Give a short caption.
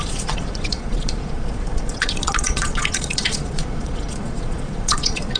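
Water dripping and splashing.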